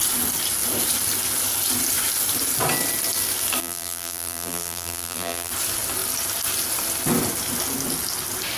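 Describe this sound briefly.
Sliced onions sizzling in hot oil in a kadhai, with a steady hiss, stirred with a spatula that scrapes the pan a few times.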